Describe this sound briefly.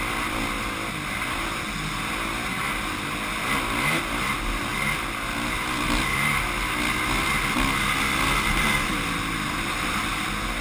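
Off-road motorcycle engine running and revving up and down under a rider on the move, with rattling and scraping from the bike and trail.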